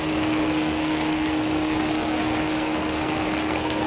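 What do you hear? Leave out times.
Steady machinery drone of a cruise ship's deck, with one constant hum under an even rushing noise.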